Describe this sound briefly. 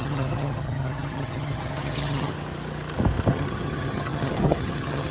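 A small vehicle's engine running with a steady low hum.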